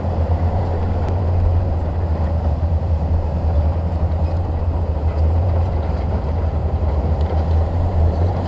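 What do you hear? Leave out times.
Heavy diesel engine of earthmoving machinery running steadily with a deep, even drone.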